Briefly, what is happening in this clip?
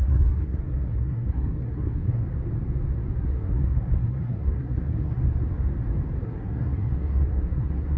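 A car driving on the road: a steady low rumble of tyre and engine noise.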